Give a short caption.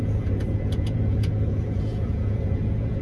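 Combine harvester running steadily, heard from inside its cab: a constant low drone with a thin steady high whine above it and scattered light ticks.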